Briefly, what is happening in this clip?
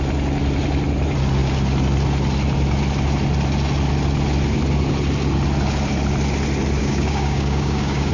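Wheat thresher running at full work, driven by an Eicher 242 tractor's diesel engine. The engine and the thresher's spinning drum and fan make a loud, steady drone with a continuous rushing noise over it as stalks are fed in and threshed.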